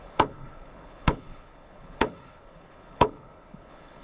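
Wooden mallet driving a wooden peg into a pegged joint between a pole rafter and the log beneath it: five sharp wooden knocks, about one a second.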